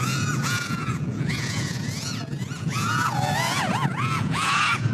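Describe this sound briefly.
A 6S, low-kv 5-inch FPV racing quadcopter's motors and propellers whining through a fast lap, the pitch rising and falling with the throttle.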